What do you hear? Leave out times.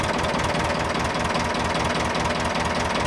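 Ford 5000 tractor's four-cylinder engine just started, running up and settling into a steady idle with an even, rhythmic beat.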